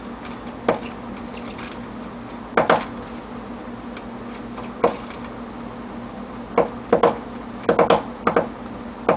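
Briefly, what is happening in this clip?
Downy woodpecker pecking into a mud-dauber nest's dried mud casing to get at the larvae: irregular bursts of rapid sharp taps with short pauses between.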